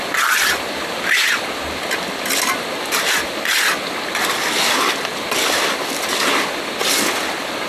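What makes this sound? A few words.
hand tool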